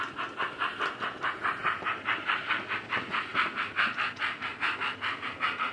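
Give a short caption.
Steam-locomotive sound from a Wheeltappers DCC sound decoder in a Hornby GWR Dean Single model, played through its sugarcube speaker.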